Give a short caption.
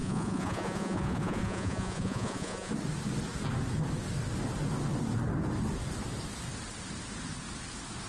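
Thunder rumbling over a steady downpour of heavy rain on a street.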